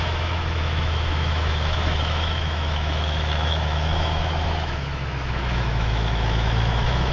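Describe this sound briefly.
Fendt 920 Vario TMS tractor's MAN six-cylinder diesel running steadily under load while pulling a disc harrow, a deep drone.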